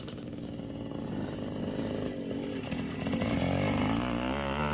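Dirt bike engine running, growing louder about three and a half seconds in as the bike comes past close by, its pitch rising and falling as the throttle is worked.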